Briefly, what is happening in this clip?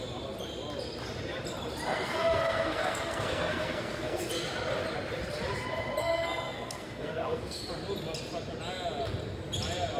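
Basketballs bouncing on a hardwood gym floor during a game, with players' voices and shouts echoing in the large hall.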